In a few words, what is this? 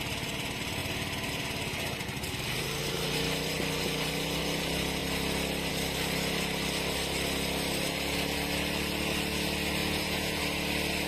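petrol engine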